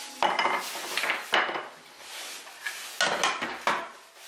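Tools handled on a workbench: a brush sweeping sawdust, with sharp knocks and clinks as the circular saw is set down on the metal rails of the crosscut jig. Several single knocks, three of them close together about three to four seconds in.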